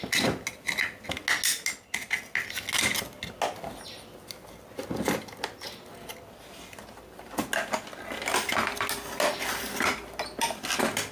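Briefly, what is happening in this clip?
Hands and a soldering iron knocking, clicking and scraping against a CRT TV's circuit board as it is worked on and shifted about. Irregular sharp knocks.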